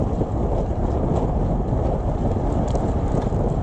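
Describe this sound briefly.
Loud, steady rumble of wind buffeting the microphone, with faint scattered ticks.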